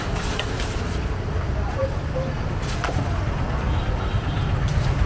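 A steady low mechanical rumble, like a running engine or passing traffic, with a few light crinkles and clicks as a thin black plastic carry bag is handled.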